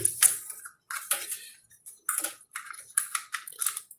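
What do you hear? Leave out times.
Computer power-supply cables and plastic connectors being handled and plugged into a power supply tester, with the hard-drive power lead connected to it: irregular clicks, scrapes and rustles of the wiring.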